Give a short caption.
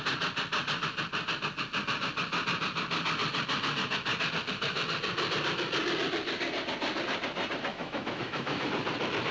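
Steam locomotive at speed.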